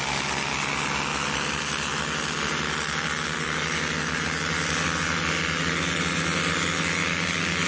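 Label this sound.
tractor engine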